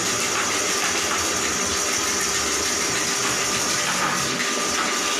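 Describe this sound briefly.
Handheld electric drain-cleaning machine running steadily, spinning its spring-steel cable down a clogged bathroom floor drain, with water from a hose pouring into the drain.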